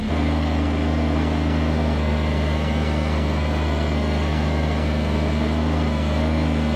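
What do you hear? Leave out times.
Kubota BX23S compact tractor's diesel engine starting on the key.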